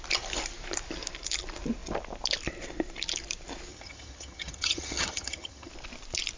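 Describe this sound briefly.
Close-miked chewing of ripple-cut potato chips: a run of crisp, irregular crunches.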